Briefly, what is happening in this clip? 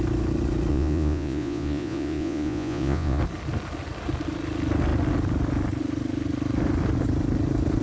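YCF 88 pit bike's small single-cylinder four-stroke engine running while being ridden: a steady drone that drops off briefly a few times, with some rattling along the way.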